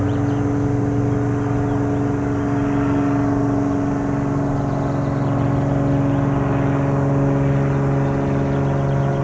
Soboli, Rijeka, Croatia - birds, airplane, motorbike
Primorsko-Goranska županija, Hrvatska, 15 June 2013